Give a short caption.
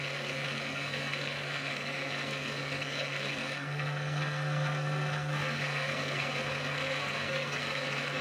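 Homemade powered 'scary sharp' sharpening machine running steadily: an electric motor hum with the rasp of a carving gouge's bevel rubbing on the spinning abrasive wheel.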